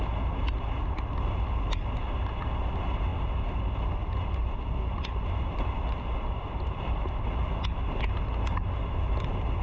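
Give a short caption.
Motorcycle riding at a steady speed: the engine running under a heavy rush of wind on the microphone, with road noise and scattered light ticks.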